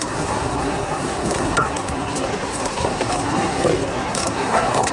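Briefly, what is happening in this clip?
Dennis Dart SLF bus's Cummins 6BT six-cylinder diesel running after a start, with scattered sharp clicks and clinks over it.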